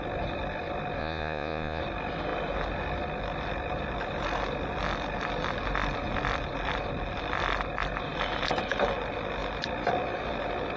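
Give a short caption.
Steady riding noise of a bicycle rolling on asphalt, picked up by a handlebar-mounted camera.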